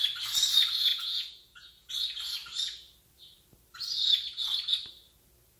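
Pet cockatiels chirping and calling in three bursts of about a second each, with a quiet last second.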